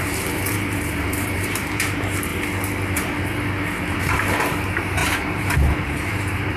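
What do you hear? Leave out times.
Salted codfish being handled and its skin pulled off by hand: faint soft crackling and squishing, with a few small clicks.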